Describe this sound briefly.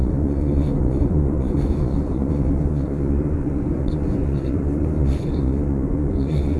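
Steady low rumble of a vehicle on the move, engine and wind noise on the microphone.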